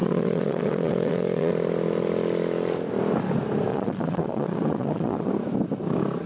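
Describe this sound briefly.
Motorcycle engine running under load on a climb.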